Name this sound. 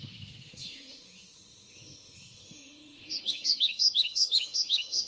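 songbird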